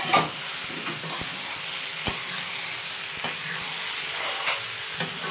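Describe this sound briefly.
Grated cauliflower, peas and masala sizzling in a metal kadai while a spatula stirs them. The spatula scrapes and knocks against the pan at an irregular pace, over a steady frying hiss.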